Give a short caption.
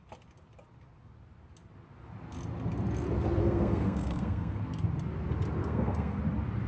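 Light metallic clinking and rattling as a steel brake line and its fitting are handled under a car, with scattered sharp clicks.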